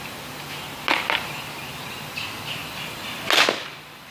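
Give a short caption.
A few sharp knocks.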